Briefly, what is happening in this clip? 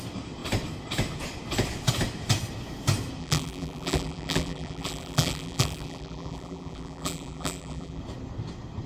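Passenger coaches of a locomotive-hauled train rolling past, their wheels clicking over rail joints over a steady rumble. The clicks come faster and louder through the passage as the train gathers speed.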